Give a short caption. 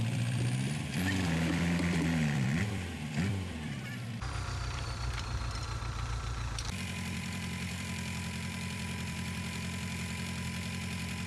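Belarus tractor's diesel engine idling steadily.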